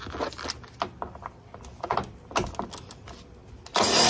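Scattered clicks and knocks as a DeWalt Atomic cordless driver's T50 Torx bit is fitted onto a bolt. Near the end the driver runs in one loud burst of about half a second, turning the bolt.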